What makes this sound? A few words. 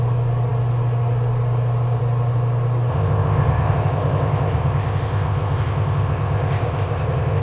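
hum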